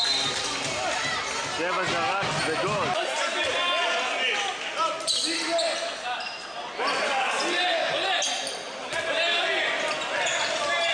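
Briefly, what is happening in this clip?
Indoor handball play in a large hall: the ball bouncing on the court floor amid players' shouts and calls, all with hall reverberation.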